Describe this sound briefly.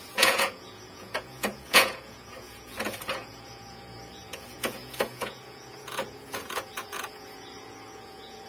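Irregular clicks, taps and cloth rubbing as the plastic casing and ink-tank unit of an opened Epson L3110 inkjet printer are wiped and handled, with a faint steady hum underneath.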